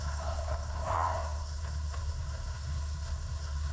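A steady low electrical hum, with a handful of light, separate taps in the second half: fingertips tapping a smartphone's touchscreen to test a new touch panel. A faint voice sounds briefly in the background about a second in.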